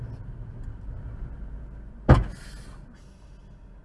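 Low, steady rumble of a car's cabin in slow traffic. Just over two seconds in comes a single loud sudden thump, followed by a short hiss that fades out within about half a second.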